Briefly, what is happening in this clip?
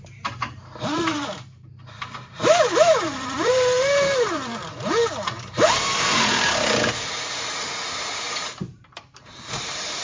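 Power tool motor running in several bursts.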